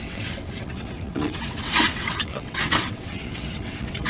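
Paper food packaging rustling and tearing as it is handled, in several short bursts around the middle.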